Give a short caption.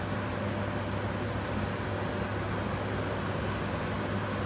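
Steady drone of engines: airport crash-rescue fire trucks running their water pumps for the water arch.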